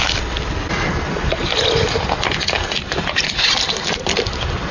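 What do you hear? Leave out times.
Car tyre rolling slowly over and crushing small objects on asphalt, paper cups among them: a run of sharp cracks and crackles over a low, steady rumble.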